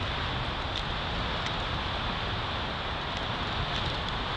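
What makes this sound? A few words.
wind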